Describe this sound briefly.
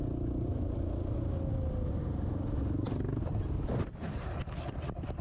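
Motorcycle riding at speed, heard from on the bike.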